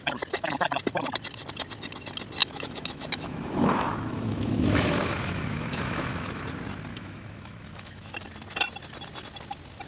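Rapid clinking and rattling as a bar is fitted into the head of a steel mailbox ground-anchor screw and turned to drive it into the soil, followed by a rush of noise that swells and fades in the middle and a few more clinks near the end.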